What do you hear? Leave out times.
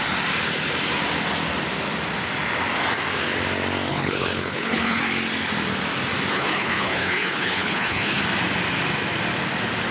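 Trucks and motorbikes climbing a steep hill past the roadside, with diesel truck engines pulling under load and tyre noise on the asphalt.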